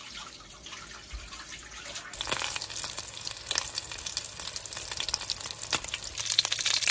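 A whole breadcrumb-coated rainbow trout frying in hot oil in a pan, sizzling and crackling. Faint at first, the sizzle turns louder and denser about two seconds in and keeps building.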